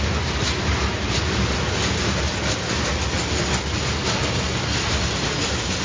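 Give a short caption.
Freight cars of a slow-rolling CSX train, covered hoppers and tank cars, passing steadily. Their steel wheels make a continuous rolling rumble with frequent clicks.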